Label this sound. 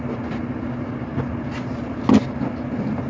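handling noise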